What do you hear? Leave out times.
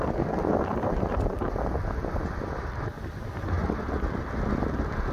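Loud, gusting wind buffeting the microphone, with the low rumble of a car moving slowly along the road.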